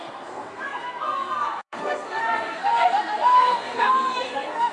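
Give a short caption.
Voices calling and shouting across a football pitch, with background chatter.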